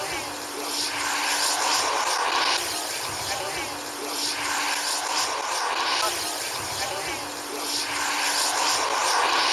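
Model airplane engine running in flight, a steady drone that swells and fades every three to four seconds.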